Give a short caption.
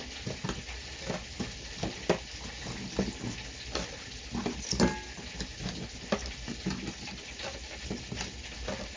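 Metal tongs clicking and scraping against a stainless steel bowl and an aluminium foil pan as crisp fried lumpia are picked up and dropped into the pan. Many small clicks over a steady hiss.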